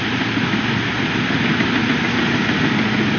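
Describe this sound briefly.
Diesel engines of a Cat 330F excavator and Cat 730C2 articulated dump trucks running steadily under load.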